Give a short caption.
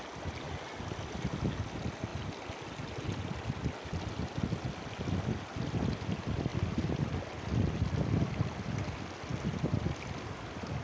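Shallow mountain stream rushing and splashing steadily over rocks and small rapids.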